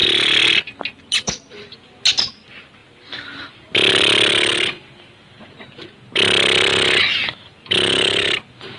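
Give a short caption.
Black francolin calling.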